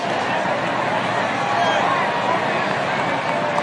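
Steady ballpark crowd noise. Just after the start there is one sharp pop of a pitched ball hitting the catcher's mitt.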